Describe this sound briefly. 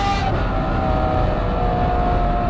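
Novitec Ferrari 812 GTS N-Largo's 6.5-litre V12 heard from the driver's seat.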